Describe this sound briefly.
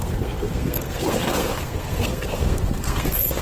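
Small sea waves washing against a concrete shoreline ledge, with wind rumbling on the microphone.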